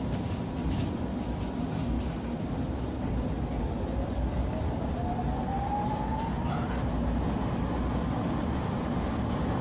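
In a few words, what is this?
tram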